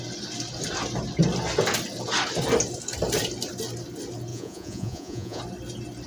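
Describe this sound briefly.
Spatula stirring a wet beef and tomato stew in a pot: soft squelching with irregular scrapes and taps against the pot, over a steady low hum.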